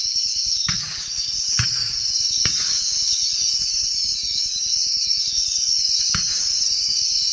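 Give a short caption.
Ground-fired fireworks going off. A few sharp bangs and a spell of hissing and crackling come first.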